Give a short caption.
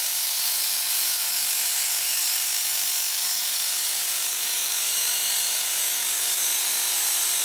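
Work Sharp Ken Onion Edition electric belt sharpener running, its coarse-grit belt grinding the steel edge of a machete.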